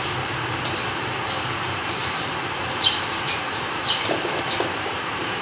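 Three faint computer-mouse clicks a second or two apart over quiet room noise, with a few brief high chirps in between.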